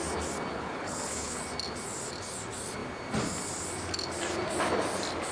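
Aerosol spray-paint can hissing in a series of short bursts, about one a second, as a fill is sprayed onto a wall, over a steady low rumble.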